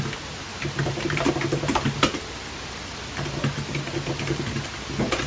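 Typing on a computer keyboard: irregular light key clicks over a low hum that comes and goes.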